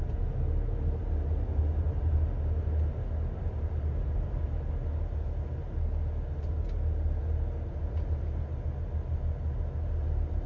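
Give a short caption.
Engine and road rumble of a lorry heard from inside its cab as it moves slowly in traffic: a steady low rumble with a hum that wavers in pitch.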